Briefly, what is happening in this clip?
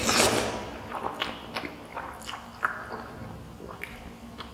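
A person eating spicy instant noodles.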